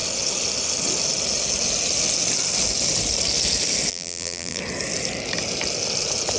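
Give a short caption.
Butter sizzling in a frying pan over a canister gas stove.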